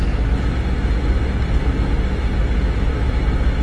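Steady low background hum with faint hiss: room tone, with nothing else happening.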